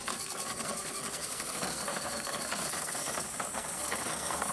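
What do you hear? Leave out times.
Radio-controlled 6x6 MAN model truck driving in low gear while towing a loaded trailer: its motor and gearbox whir steadily.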